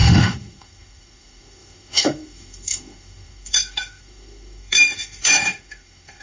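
A ceramic plate set down on a wooden board with a knock, then a handful of light, sharp clicks and clinks as wooden chopsticks are handled and laid against the plate.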